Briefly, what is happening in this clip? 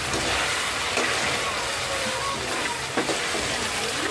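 Idli pieces deep-frying in hot oil in a kadai: a steady, loud sizzle of bubbling oil, with a few sharp clinks of a metal spoon against the pan.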